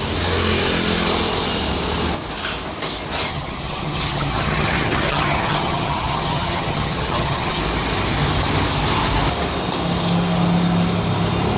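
Road traffic passing close by, with engine rumbles that swell and fade, over a steady hiss. A few sharp clinks of metal cookware about midway.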